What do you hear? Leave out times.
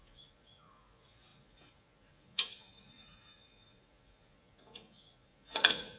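Intermittent clinks and knocks of hand tools on metal while working on the engine, with a few louder knocks scattered among light ticks.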